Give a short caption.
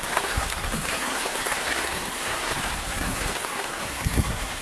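Steady rain hissing as it falls, during a cyclone's wind and rain.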